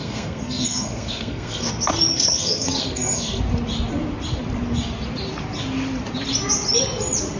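Small birds chirping, many short high calls repeating throughout, with a single light tap about one and a half seconds in.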